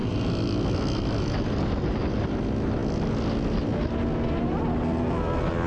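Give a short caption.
Motorcycle riding in traffic: heavy wind rush over the microphone with a steady engine note underneath.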